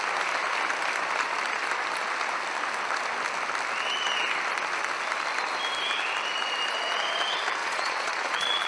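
Audience applauding steadily, with a few high gliding tones over it about halfway through and near the end.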